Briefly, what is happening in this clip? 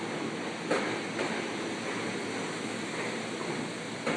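SEPTA Silverliner IV electric multiple-unit train rolling past along an underground station platform: a steady rumble with repeated wheel clicks over the rail joints.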